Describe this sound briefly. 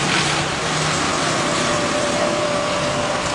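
Engines and road noise of a slow, crowded car convoy.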